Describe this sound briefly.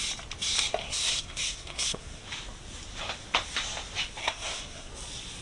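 Spray bottle misting hair treatment onto hair.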